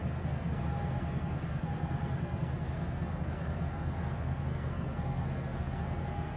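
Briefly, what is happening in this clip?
Steady low engine rumble of ships passing close by: a large container ship under way at slow speed with a tug alongside. A thin steady whine sits above the rumble.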